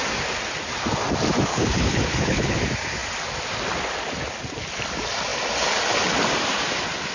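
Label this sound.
waves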